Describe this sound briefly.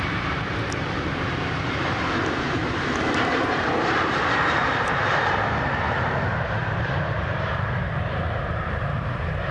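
Jet engine roar from a CRJ regional jet on the runway.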